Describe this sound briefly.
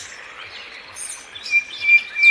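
A European starling singing a mix of whistles and chatter.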